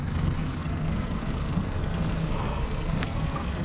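Boat engine idling steadily with a low rumble, with faint clicks near the start and about three seconds in.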